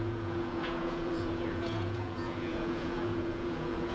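Steady low mechanical hum holding two unchanging tones, with indistinct background voices.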